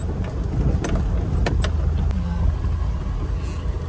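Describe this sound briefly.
Toyota HiAce van heard from inside the cabin, driving slowly over a rough dirt track: a steady low rumble from engine and tyres.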